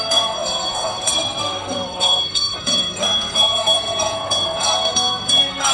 Temple Ceremonies
Rode NT4+Zoom H4n